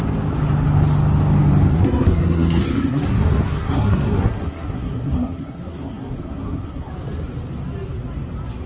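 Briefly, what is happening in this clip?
Road traffic on a town street.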